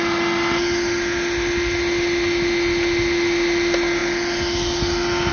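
Several Numatic Henry-style vacuum cleaners running together: a steady motor whine, one strong tone with fainter ones layered above it over a hiss of rushing air.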